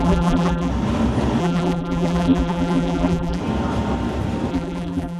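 Rumble and rattle of an open-backed pickup taxi (songthaew) heard from the passenger bed while it drives, with engine, road and wind noise mixed together. The sound fades out near the end.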